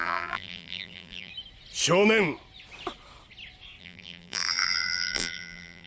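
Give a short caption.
Japanese anime dialogue playing quietly.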